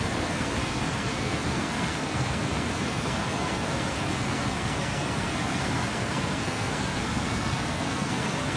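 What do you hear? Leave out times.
River water pouring over a low stepped weir and churning in the rapids below: a steady, unbroken rush.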